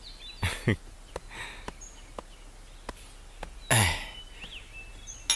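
A person's short breathy vocal sounds, dropping in pitch, once about half a second in and more strongly about three and a half seconds in. Faint bird chirps can be heard behind them.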